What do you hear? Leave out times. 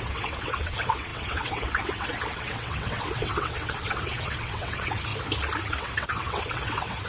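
Koi pond water trickling steadily and faintly, with many small drips and splashes.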